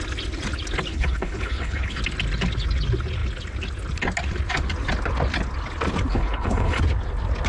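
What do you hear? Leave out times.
A wrench and other metal hand tools clicking and clinking against engine parts, in sharp, scattered knocks over a steady low rumble, as the V8 is taken apart.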